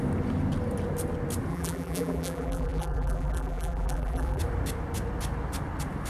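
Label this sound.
spray bottle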